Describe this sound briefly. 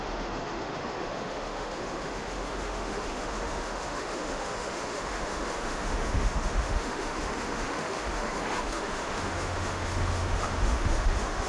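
Shallow creek water running steadily over stones and pebbles.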